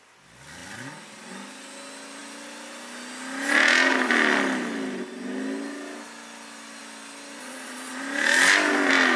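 Audi S5 B8's 4.2-litre V8 breathing through an Armytrix cat-back exhaust, revved while standing still. A short blip comes about half a second in, then two long high revs, around three and a half seconds in and again near the end, each falling back to a steady fast idle.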